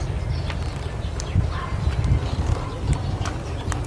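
Scattered light clicks and knocks of woody bare-root bougainvillea stems being handled, over a steady low rumble.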